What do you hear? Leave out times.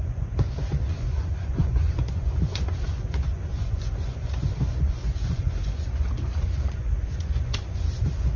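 Hands rubbing and pressing paper flat on a cutting mat: a faint papery rustle with scattered small ticks, over a low steady hum.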